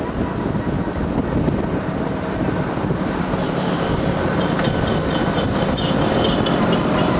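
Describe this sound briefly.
Motor scooter engines running steadily while the scooters ride along together.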